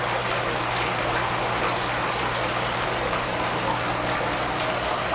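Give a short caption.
Water trickling steadily into a tarp-lined fish pond.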